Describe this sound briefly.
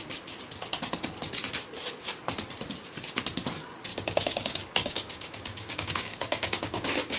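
Mason's trowel working wet sand-cement mortar into a round plastic mould: rapid light taps and pats as the mix is pressed down and smoothed, with a handful of louder, short scrapes of the trowel.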